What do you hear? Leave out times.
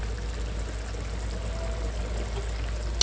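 Chili sambal paste sizzling and bubbling in a wok over a steady low rumble.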